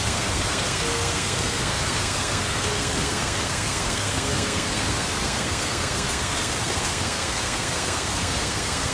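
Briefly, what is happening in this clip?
Steady sound of rain, an even hiss with no breaks.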